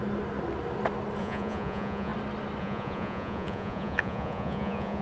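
Distant pontoon boat's motor droning steadily over the water, with a low rumble underneath. Two brief clicks, about a second in and about four seconds in.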